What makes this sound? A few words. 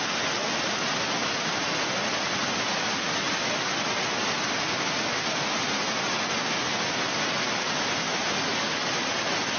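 waterfall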